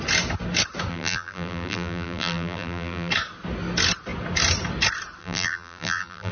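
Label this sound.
ratchet wrench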